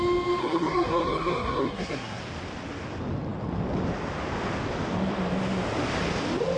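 FPV drone motors whining as the pitch climbs and then holds, cutting off about one and a half seconds in. A rush of wind noise follows, and near the end the motors whine again with the pitch rising and falling.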